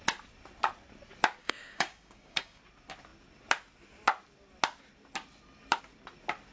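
Swim flippers slapping a hard tile floor with each walking step: sharp slaps at a steady pace, a little under two a second.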